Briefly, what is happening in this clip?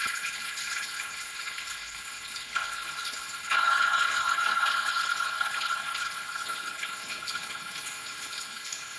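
Amplified popping candy and modified kitchen utensils in a live electroacoustic set: a dense crackling, fizzing hiss with faint high held tones.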